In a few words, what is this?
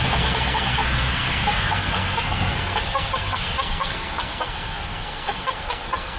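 chicken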